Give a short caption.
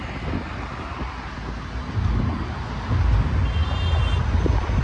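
Road traffic going by: cars and vans passing on the adjacent roadway in a steady wash of noise.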